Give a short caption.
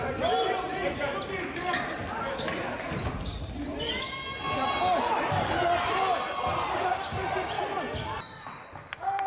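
Basketball game sounds in a school gym: a ball bouncing on the hardwood court among echoing, indistinct voices of players and spectators. The sound changes abruptly a few times as clips from different games are spliced together.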